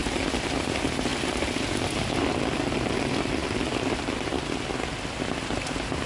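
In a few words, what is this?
rain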